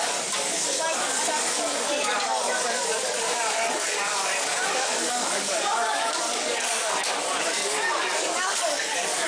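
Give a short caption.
Fried rice sizzling on a hot flat steel griddle as the chef stirs and chops it with metal spatulas, with frequent clicks and taps of the spatulas on the steel.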